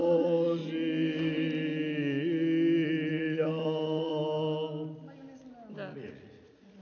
Dobrinj, island Krk, Croatia, liturgical singing - voices from vicinity
sung by the town's choir, recorded in the church before the mass